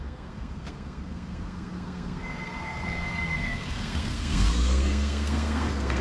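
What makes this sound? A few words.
car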